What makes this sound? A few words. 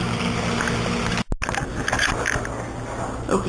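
camera handling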